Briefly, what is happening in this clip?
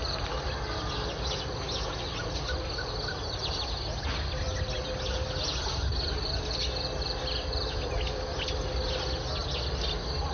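Open countryside ambience: a steady low rumble, with scattered bird chirps and a high, rapid pulsing call.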